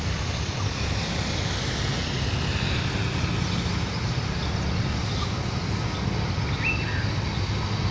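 Steady low drone of a Pakistan Railways HBU20 diesel-electric locomotive's engine as the train pulls out and approaches. Two short high chirps come through, one at the start and one about six seconds in.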